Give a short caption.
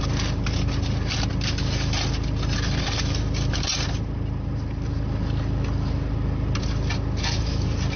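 Food packaging crinkling and rustling in bursts as a meal is unwrapped and handled.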